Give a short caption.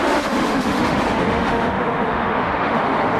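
F-35A Lightning II's single Pratt & Whitney F135 turbofan, loud jet noise from the fighter flying overhead.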